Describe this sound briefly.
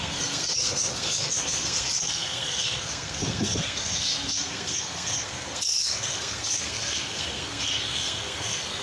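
A flock of budgerigars chattering and chirping: many short, high calls overlap without a break, and a few louder squawks stand out.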